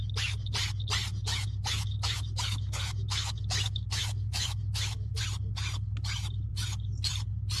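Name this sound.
scraping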